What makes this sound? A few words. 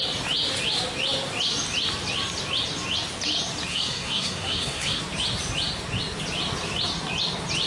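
chirping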